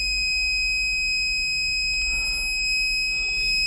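An Arduino memory-game buzzer on a breadboard sounding one steady, high-pitched continuous tone, a large noise. The buzzer is inserted with the wrong polarity.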